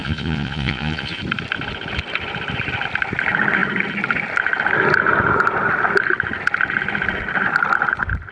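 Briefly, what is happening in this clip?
Underwater sound picked up by a submerged camera: a muffled, crackling rush of water with many small clicks.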